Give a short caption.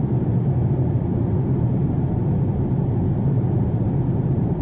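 Steady low drone of a jet airliner's cabin in flight: engine and airflow noise heard from inside the cabin, unchanging throughout.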